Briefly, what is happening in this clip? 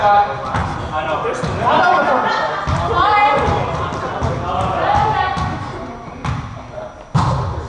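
Volleyball being played in an echoing gymnasium: repeated short thuds of the ball being struck and hitting the wooden floor.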